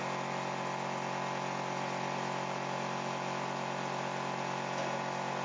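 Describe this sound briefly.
Air compressor feeding an air-powered cleaning gun.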